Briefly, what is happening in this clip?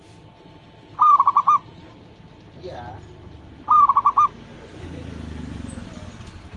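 Zebra dove (perkutut) cooing.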